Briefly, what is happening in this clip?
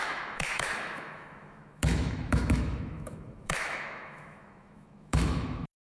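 Basketball dribbled on a sports hall floor in a changing rhythm, each bounce ringing out in the hall's echo.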